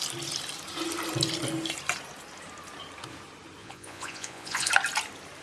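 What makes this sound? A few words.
pouring water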